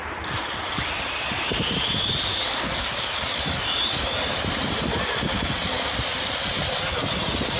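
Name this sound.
drone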